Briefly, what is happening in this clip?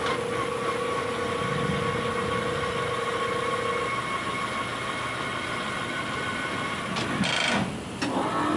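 A van's remote-controlled wheelchair lift and side doors working: an electric motor runs with a steady hum, stopping and restarting, while the doors swing open and the platform unfolds and lowers.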